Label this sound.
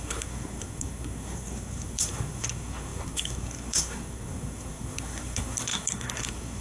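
plastic parts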